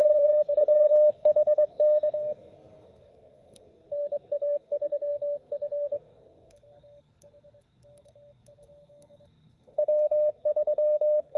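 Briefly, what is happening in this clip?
Morse code (CW) tones at one steady pitch from an Elecraft KX2 transceiver on the 40-metre band.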